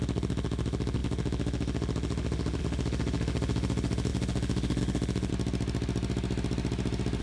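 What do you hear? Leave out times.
2015 Kawasaki Ninja 300's parallel-twin engine running through an aftermarket Yoshimura carbon slip-on muffler.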